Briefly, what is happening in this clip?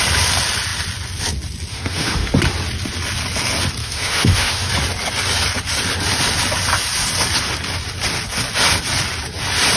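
Wet, soapy sponge being squeezed and worked by hand, a steady wet squishing and rubbing that swells and fades, with a few sharp clicks.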